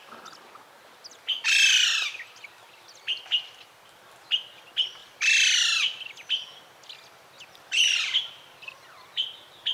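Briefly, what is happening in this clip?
Birds calling.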